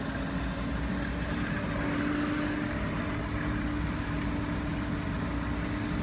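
Large truck's engine running steadily in gear while the truck drives, heard from inside the cab, with a steady hum that swells a little about two seconds in.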